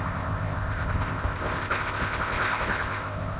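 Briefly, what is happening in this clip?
Cabin noise of a MAN NL263 low-floor city bus on the move: a steady low drone from its diesel engine and drivetrain, under road and tyre noise.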